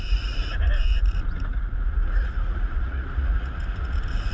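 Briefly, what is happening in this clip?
Strong wind buffeting the action camera's microphone on an open boat, a heavy low rumble, broken by several short stretches of high buzzing.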